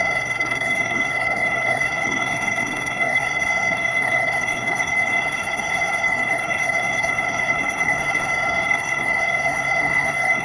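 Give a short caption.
Shinkansen platform departure bell ringing continuously at a steady pitch and level, signalling that the train at the platform is about to leave.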